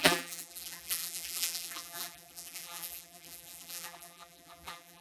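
Crispy-skinned whole fried chicken being torn apart by hand: a sharp crack about a quarter second in, then scattered crackling of the crisp skin and rustling of the paper lining beneath it.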